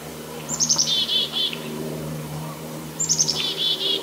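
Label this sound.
songbird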